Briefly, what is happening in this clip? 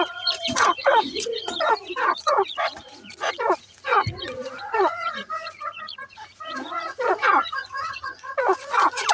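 Gray francolin hen and chicks calling.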